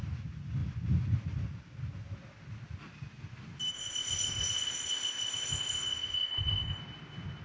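Low, irregular rumbling with soft bumps, joined about halfway through by a steady high-pitched ringing tone that fades out near the end.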